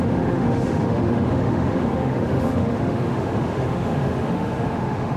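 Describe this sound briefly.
Steady road and engine noise inside a moving car's cabin, with the tyres running on a wet road.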